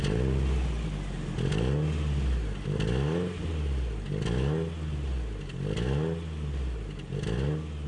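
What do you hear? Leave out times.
Toyota Celica All-Trac's turbocharged 3S-GTE four-cylinder idling.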